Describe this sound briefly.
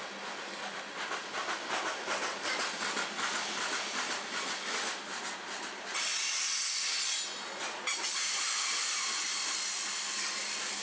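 Freight cars of a Union Pacific coal train rolling past, their steel wheels clicking over the rail joints under a steady rumble.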